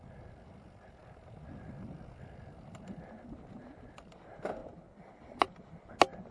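Mountain bike rolling down a dirt forest trail: tyres rumbling steadily over the ground, with three sharp knocks from the bike rattling over bumps in the last two seconds.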